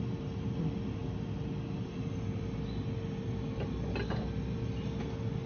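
Steady low rumbling hum with one constant tone running through it, like a running motor or fan, with a few faint clicks about four seconds in.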